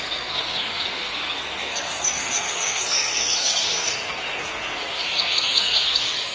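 Birds chirping in short runs of quick repeated high notes over a soft steady hiss.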